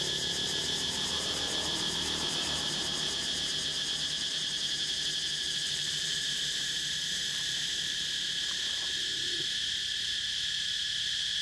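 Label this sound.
insects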